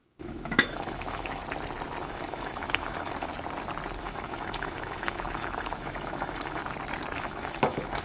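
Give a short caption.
Seasoned pork neck sizzling as it pan-fries.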